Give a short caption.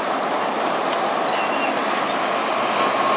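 Steady rushing background noise of the city riverside.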